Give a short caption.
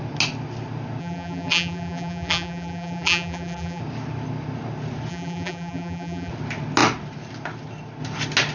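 Sharp clicks of flakes popping off a chert Dalton point under a hand-held pressure flaker, about a dozen at irregular intervals.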